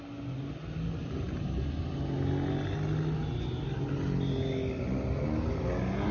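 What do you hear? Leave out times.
Modified cars' engines accelerating one after another as they drive past.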